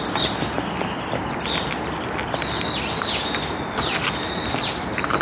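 Small birds calling over and over in short high chirps, with scattered soft clicks of a cat crunching dry kibble from a bowl close by.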